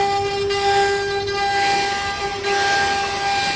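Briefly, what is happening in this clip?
CNC wood router spindle running at speed with a steady high whine, its bit cutting grooves into a wood panel. A rough hiss of cutting rises and falls as the head moves along the pattern.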